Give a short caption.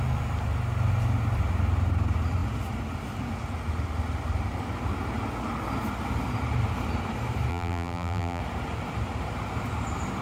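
Shallow river running over rocks, with gusts of wind rumbling on the microphone.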